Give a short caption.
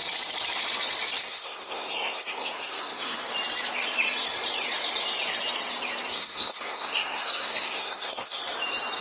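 Birds chirping and singing: a string of quick high chirps and trills.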